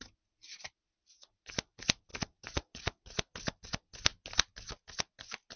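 A deck of tarot cards being shuffled by hand: a quick run of soft card clicks, about four to five a second, that starts up steadily after a short pause near the start.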